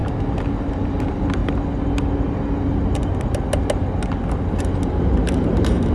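A steady low background rumble with a faint steady hum that stops about halfway through, and scattered sharp ticks throughout.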